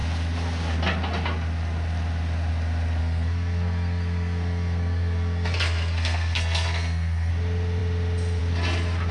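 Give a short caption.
Case CX50B mini excavator's diesel engine running steadily under load as the machine slews and works its boom and arm.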